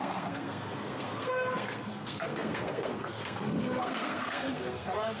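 Busy street ambience: indistinct voices and chatter over traffic noise, with a short steady tone about one and a half seconds in.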